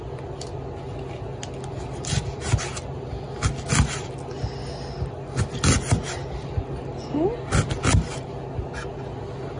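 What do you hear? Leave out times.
Chef's knife slicing an onion on a cutting board: irregular crisp cuts and knocks of the blade against the board.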